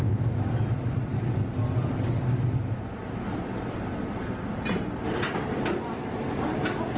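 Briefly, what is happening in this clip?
Food deep-frying in the wire baskets of a commercial deep fryer: the oil bubbles and crackles, over a steady low kitchen hum.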